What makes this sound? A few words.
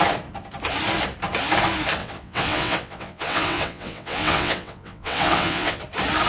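power drill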